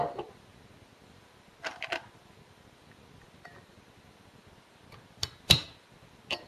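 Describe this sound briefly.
Aerosol duster cans being set down on a workbench and a plastic retainer cap being handled: a few separate sharp knocks and clicks.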